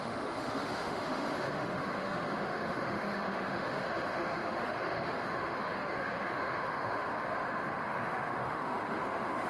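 Steady rumble of a locomotive running light as it draws away out of sight; its higher-pitched noise dies away about a second in.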